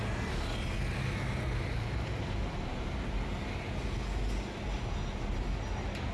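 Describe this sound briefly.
Steady low rumble of a moving vehicle and street traffic, with wind buffeting the microphone.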